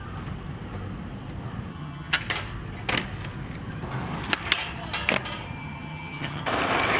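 Skateboard wheels rolling on rough concrete, with several sharp clacks of the board popping and landing. Near the end, a louder scraping hiss as the board slides along a rail.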